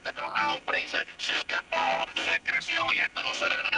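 Speech only: a race caller talking rapidly in Spanish, calling the finish of a horse race.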